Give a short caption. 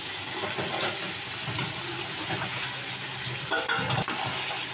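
Chicken frying in oil in a metal kadai, sizzling steadily, while a metal spatula stirs and scrapes against the pan with scattered clicks.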